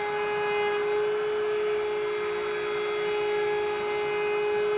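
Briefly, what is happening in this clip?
Router spinning at high speed in a Bosch benchtop router table, a steady high whine over cutting noise as a wooden cutting board is fed along the fence past the bit.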